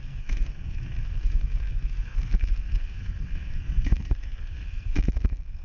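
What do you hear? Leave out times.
Wind rushing over the microphone of a camera on a mountain bike ridden fast, with rapid clicks and rattles as the bike jolts over the rough road.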